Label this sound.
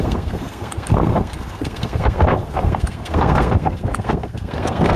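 wind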